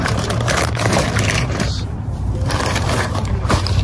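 Plastic zip-top bags of small toy cars crinkling as they are picked up and handled, with two sharp clicks, about a second in and near the end.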